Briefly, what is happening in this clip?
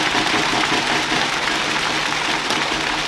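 Steady, even crowd noise in a badminton arena during a rally.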